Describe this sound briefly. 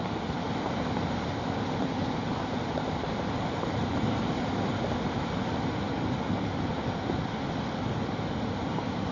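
Steady rush of sea surf and wind on the microphone, mixed with the running engines of motorised outrigger fishing boats coming in toward shore.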